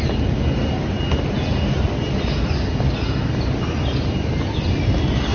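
A bird calling, a series of short, high, falling chirps repeated every half second or so, over a steady low rumble.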